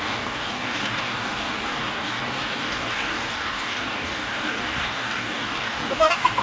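Steady, even hiss like rain, with a few short, high-pitched calls near the end.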